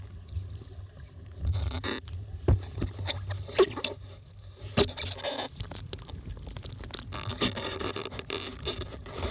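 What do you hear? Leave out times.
Laser dinghy's hull slapping through choppy waves, with irregular splashes of spray hitting the boat and camera, over a steady low rumble of wind buffeting the microphone.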